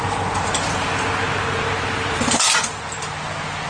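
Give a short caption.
An engine running steadily in the background.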